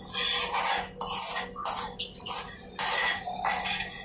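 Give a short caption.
A spoon scraping and clinking against the sides of a bowl while pickle is scooped into a jar.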